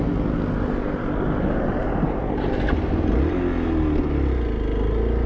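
Hero XPulse 200's single-cylinder engine idling steadily with the motorcycle stopped.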